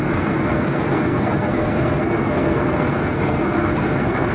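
Cabin noise of a Bombardier CS100 (Airbus A220-100) climbing out after takeoff: a steady, loud rush of engine and airflow noise, with a faint steady hum running through it.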